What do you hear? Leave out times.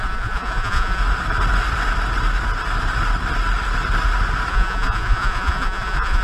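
Motorcycle cruising steadily at highway speed: a constant rush of wind over the camera microphone, with engine and road noise underneath and no change in speed.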